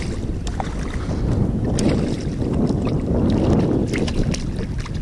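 Wind buffeting the microphone over water lapping against the kayak hull, with scattered small splashes and clicks.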